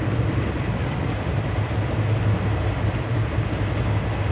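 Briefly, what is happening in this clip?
Passenger train coach on the move: a steady, loud rumble of wheels on the track, with a low hum underneath.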